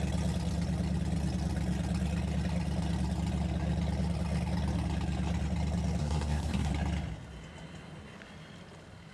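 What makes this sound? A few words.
boat engine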